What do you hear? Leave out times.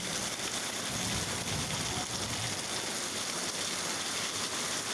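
Heavy rain falling steadily onto a flooded concrete yard, a constant hiss of drops on water and pavement.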